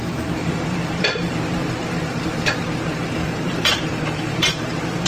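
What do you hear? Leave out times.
A barbell being loaded.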